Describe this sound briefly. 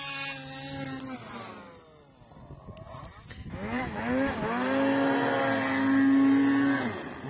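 Snowmobile engines revving hard in deep snow.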